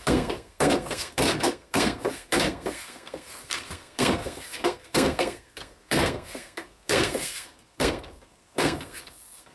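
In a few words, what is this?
shower panel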